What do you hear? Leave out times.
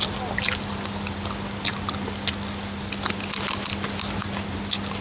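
Scattered sharp clicks and light rustling over a faint steady low hum.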